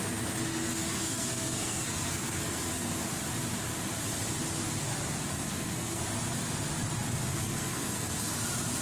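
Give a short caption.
Rubber profile extrusion and vulcanization line running, a steady machine hum under a constant hiss.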